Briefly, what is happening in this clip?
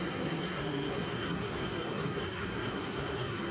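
English Electric Lightning F6's twin Rolls-Royce Avon turbojets running, a steady loud rush with a high whine.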